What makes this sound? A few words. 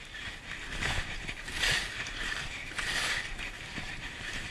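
skis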